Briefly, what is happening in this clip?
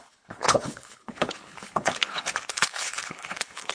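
Foil card packs from a Donruss Optic football box crinkling and rustling as the box is opened and the packs are pulled out and stacked.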